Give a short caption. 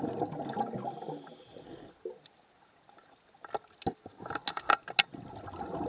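A scuba diver's breathing heard underwater.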